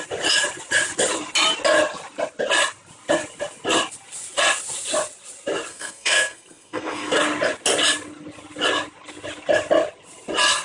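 A spoon stirring in a cooking pot, scraping and knocking against it in quick, irregular strokes as frying onions and ginger-garlic-chilli paste are mixed.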